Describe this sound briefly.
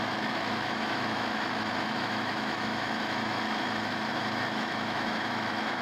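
IP-50 oilless electric air compressor, a 2 HP motor driving four cylinders, running steadily with an even hum, pumping up its tank as the pressure builds toward cut-out.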